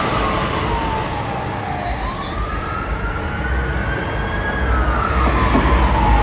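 Fire engine siren on a slow wail: the tone sweeps down, back up and down again, each sweep taking about two seconds, over a low engine and road rumble.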